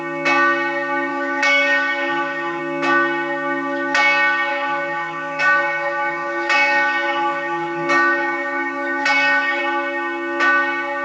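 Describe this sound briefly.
The large church bell Peter, cast in 1930 by the Fischer brothers in Trnava and tuned to C-sharp, swinging in full peal for a funeral toll. Its clapper strikes the rim in a steady, even series, and each stroke rings on into the next over a continuous hum.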